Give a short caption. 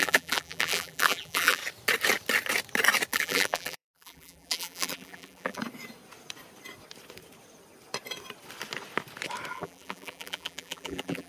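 A hand trowel digging rapidly in wet mud, a fast string of wet scraping strokes.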